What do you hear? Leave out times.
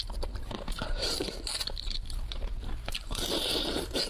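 Close-miked eating of cooked hermit crab: biting and crunching through the shell, with many sharp cracking clicks and a couple of longer wet stretches, over a steady low hum.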